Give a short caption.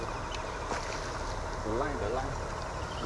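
Water splashing as a hooked fish thrashes at the pond's edge and is drawn into a landing net, over a steady background hiss.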